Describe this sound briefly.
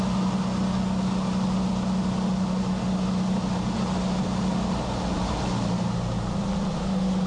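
Motorcycle engine running at a steady cruise, heard from the handlebars with a constant rush of wind and road noise.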